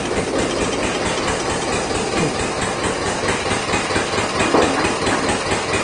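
Hanomag R16 tractor's diesel engine running steadily with an even, rapid beat, and a brief louder sound about five seconds in.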